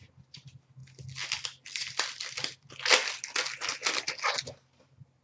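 Foil wrapper of an Upper Deck Series 2 hockey card pack being torn open and crinkled by hand, a dense crackling that starts about a second in and stops about four and a half seconds in.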